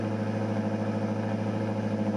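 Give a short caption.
Lotus Esprit V8's twin-turbo V8 cranked and started, flaring up and settling into a steady idle.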